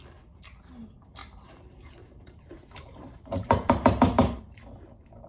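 Eating crunchy cinnamon cereal with a spoon from a ceramic bowl: scattered faint clicks, then a quick run of about half a dozen sharp crunching clicks from about three and a half to four and a half seconds in.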